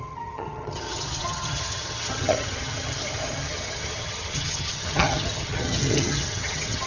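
Kitchen faucet turned on about a second in and running steadily, water splashing over a pot being rinsed in a stainless steel sink. A few knocks of the pot against the sink, the loudest about five seconds in.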